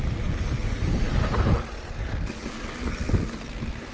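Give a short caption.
Wind buffeting the microphone during a fast mountain-bike descent, mixed with tyres rolling on a dusty dirt trail. Occasional sharp knocks come from the bike going over bumps.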